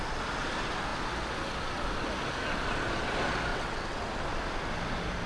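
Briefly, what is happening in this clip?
City street ambience: a steady wash of passing road traffic.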